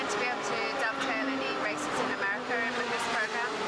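Speech: a person talking, over a steady background hum.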